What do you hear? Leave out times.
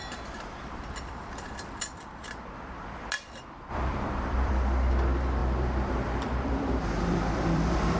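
Road traffic noise runs steadily behind food-prep handling sounds: scattered sharp clicks, and dried seafood crinkling as it is pressed into a stainless mesh broth strainer.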